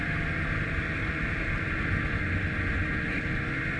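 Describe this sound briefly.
Snowmobile engine running steadily while the sled travels along a trail.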